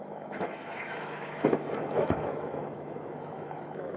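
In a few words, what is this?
helicopter cannon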